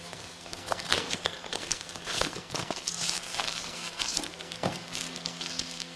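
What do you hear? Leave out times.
Foil trading-card packs crinkling and rustling as they are handled, with irregular small crackles and clicks.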